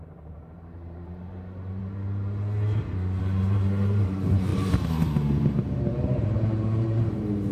West Kingsdown, UK - World Superbikes 2002 ... Qual ...
World Superbikes 2002 ... Qual ... one point stereo mic to minidisk ...
Longfield, UK, 27 July 2002, 11:00